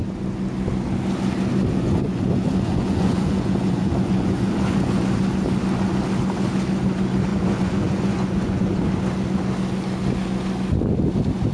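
Wind buffeting the microphone over surf washing against the boulders of a rock jetty. Under it a steady low motor hum runs from about half a second in until about a second before the end, where a heavier gust of wind covers it.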